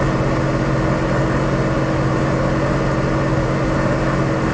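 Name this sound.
hum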